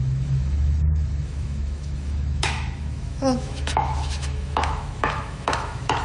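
High-heeled shoes clicking on a hard floor in walking steps, about two a second, starting around two and a half seconds in, over a low steady hum.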